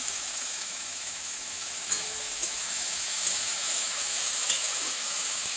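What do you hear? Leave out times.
Chopped green beans, tomato and onion sizzling in oil in a wok, with a steady hiss.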